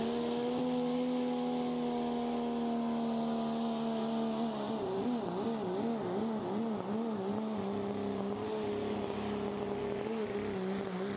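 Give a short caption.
Turbo diesel pickup pulling truck, a Cummins-powered Dodge Ram, at full throttle pulling the sled, with a high turbo whine over the engine note.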